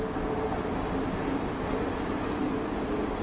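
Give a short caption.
Engine and road noise inside the cab of a new VW Worker 15-180 4x4 truck cruising on a highway.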